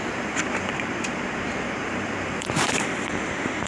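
Steady low hiss of room noise, then a quick cluster of light clicks and knocks about two and a half seconds in and a couple of single clicks near the end: handling noises from equipment being picked up and moved.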